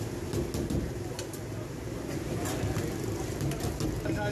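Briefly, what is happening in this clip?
Busy street ambience.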